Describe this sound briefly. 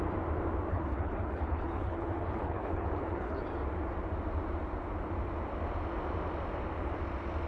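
Boeing 787-8 airliner's jet engines running at low taxi power as it rolls slowly past.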